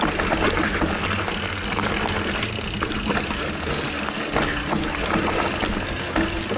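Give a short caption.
Electric mountain bike descending a rough dirt trail: tyres rumbling over the ground, with frequent sharp knocks and rattles as the bike hits roots and rocks.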